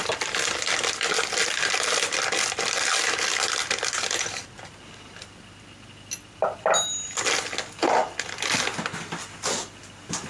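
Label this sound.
plastic bag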